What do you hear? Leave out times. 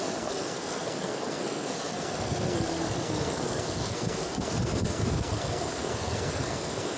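Fast river water rushing and foaming over rocks, a steady rushing noise.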